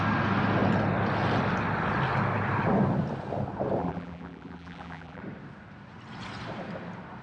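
Boat's outboard engine running with a steady low hum under a rush of wind and water, easing off about three and a half seconds in and leaving quieter wind and water noise.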